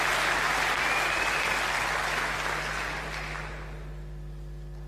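Snooker audience applauding a shot, the applause dying away about three to four seconds in, over a steady mains hum.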